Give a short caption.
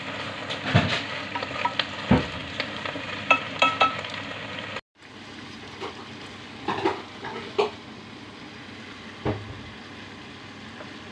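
Lettuce and fried dace stir-frying in a pan: a steady sizzle with clacks and scrapes of a wooden spatula and chopsticks against the pan.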